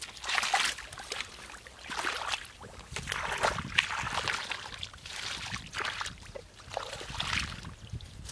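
Hands sloshing and splashing through shallow muddy water, groping in the mud for catfish, in short bursts about once a second.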